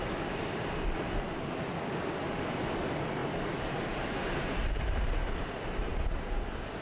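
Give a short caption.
Jet engines of a Boeing 737-800, its CFM56-7B turbofans, running with a steady rushing noise.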